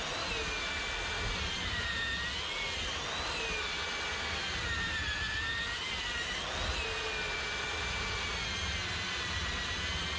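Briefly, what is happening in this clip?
Corded electric drill boring a long bit into a turned block of wood, its motor whine wavering up and down in pitch as the load on the bit changes.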